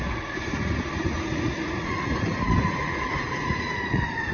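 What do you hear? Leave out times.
A motor running steadily: a low rumble under a thin, slowly drifting whine.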